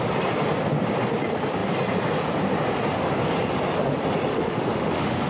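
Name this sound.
freight train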